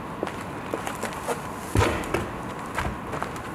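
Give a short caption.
Footsteps crunching and knocking over loose debris and broken wooden boards: irregular sharp knocks and crunches.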